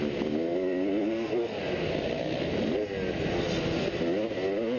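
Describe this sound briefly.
2003 Honda CR250R single-cylinder two-stroke engine heard from on board while ridden hard round a dirt track.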